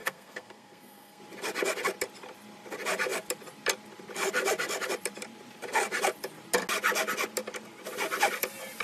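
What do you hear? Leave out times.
Hand saw cutting notches across a clamped wooden strip, in repeated bursts of quick back-and-forth strokes with short pauses between cuts.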